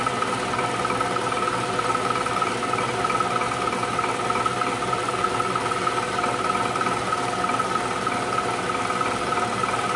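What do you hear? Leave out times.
Bosch diesel injection pump test bench running steadily, driving a Mitsubishi 6D16 in-line injection pump: a constant high whine over a dense mechanical hum.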